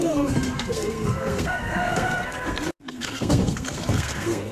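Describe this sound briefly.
A few sharp wooden knocks from a treadle hand loom being worked, under background voices and calls.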